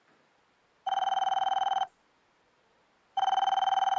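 Telephone ringing: two trilling rings about a second long each, the first about a second in and the second just over three seconds in, each stopping sharply.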